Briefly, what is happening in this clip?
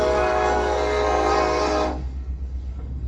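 BNSF SD70ACe locomotive horn sounding the grade-crossing signal: long, long, short, long. Beneath it runs the low rumble of the locomotives' EMD two-stroke diesel engines, growing louder as the coal train approaches.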